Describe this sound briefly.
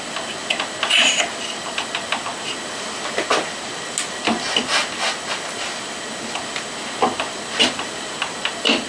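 Metal parts being handled inside an open lathe headstock: scattered light clicks, taps and rubbing of metal on metal.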